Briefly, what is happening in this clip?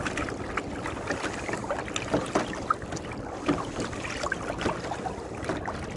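Small splashes and water lapping against a plastic kayak hull, with wind rumbling on the microphone.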